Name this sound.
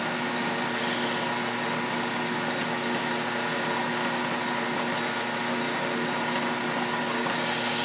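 lathe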